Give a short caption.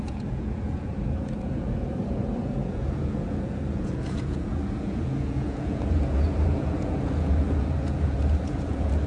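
Car engine running at low speed, heard from inside the cabin.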